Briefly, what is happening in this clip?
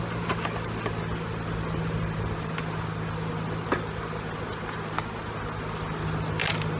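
Honeybees humming steadily around an opened hive, with scattered light clicks and knocks as the wooden hive boxes and frames are handled.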